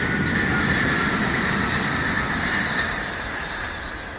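Tokaido Shinkansen Doctor Yellow (Series 923 inspection train) running past at speed: a steady rushing noise with faint high whining tones that drop slightly in pitch. It is loudest about a second in and fades over the last second or so as the train draws away.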